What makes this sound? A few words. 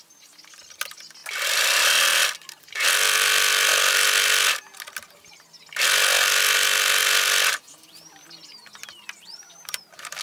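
sewing machine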